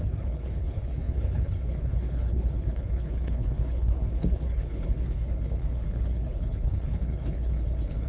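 Steady low rumble of a car's engine and road noise heard from inside the cabin while driving slowly, with a single sharp click about halfway through.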